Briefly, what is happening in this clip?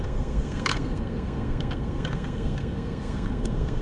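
Metal fishing pliers clicking and clinking against a hook while it is worked out of a fish's mouth.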